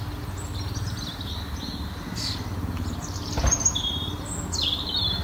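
Several songbirds chirping and trilling, with many short high calls overlapping, over a steady low rumble. A single thump comes a little under three and a half seconds in.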